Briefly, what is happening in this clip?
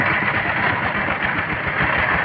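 A two-wheel power tiller's single-cylinder diesel engine running with a fast, even chugging while it pulls a trolley across a field.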